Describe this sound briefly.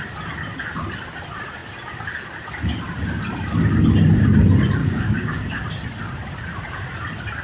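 Steady rain falling.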